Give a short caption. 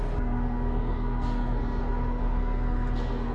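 Steady mechanical drone with a constant engine-like hum and low rumble, and a few light clicks now and then.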